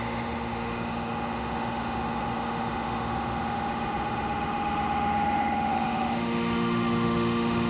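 1996 Goodman 4-ton heat pump outdoor unit running in a defrost cycle: a steady compressor hum made of several tones. About five and a half seconds in, a higher whine comes up and the sound grows slightly louder.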